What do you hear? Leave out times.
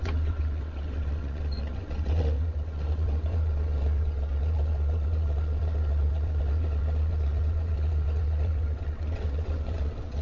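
Boat's outboard motor idling steadily as the boat moves slowly, a continuous low rumble.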